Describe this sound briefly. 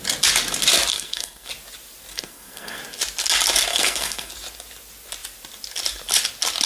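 Foil wrappers of Panini Select basketball card packs crinkling and tearing as the packs are ripped open by hand.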